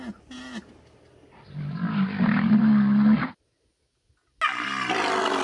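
Asian elephants calling: two short calls that fall in pitch at the start, then a loud, rough roar about two seconds in that cuts off abruptly. After a second of dead silence a second harsh call starts near the end.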